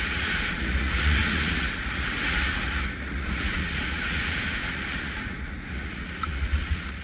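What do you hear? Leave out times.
Skis hissing and scraping over tracked, packed snow on a downhill run, with wind rumbling on the microphone.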